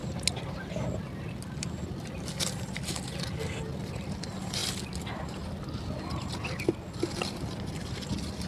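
Eating sounds: chewing and lip smacks with scattered sharp clicks, and fingers picking through fried fish, rice and noodles on a banana leaf.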